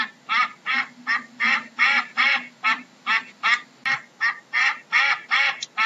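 Duck quacking over and over in a steady, rhythmic series of short, nasal calls, about two to three a second.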